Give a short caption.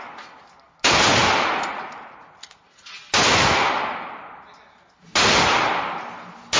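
Ruger SR9 9 mm semi-automatic pistol firing about thirty shots, each ringing off the walls of an indoor range.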